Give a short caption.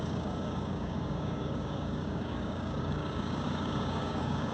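Vintage single-engine propeller trainer plane's piston engine running steadily at low power while taxiing, a low drone with propeller and exhaust noise.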